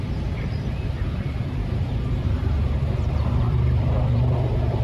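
Low, steady engine hum that swells a little over the last couple of seconds, with faint bird chirps.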